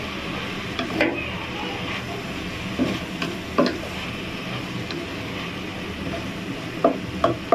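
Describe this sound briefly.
Chopped cabbage and herbs sizzling in a stainless-steel pot as they are stirred with a wooden spoon, the cabbage wilting in the heat.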